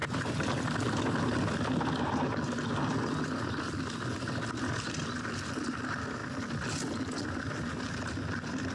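Mountain bike riding down a dirt and rock singletrack: a steady rush of knobby tyres rolling over the ground, mixed with wind noise on the action camera's microphone.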